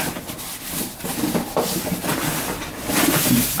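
Hands rummaging inside a cardboard box, rustling and scraping against paper and cardboard, with a few light knocks.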